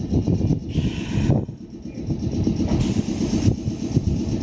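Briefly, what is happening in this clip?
Meitetsu 6500 series electric train running into the station, its wheels clicking over rail joints.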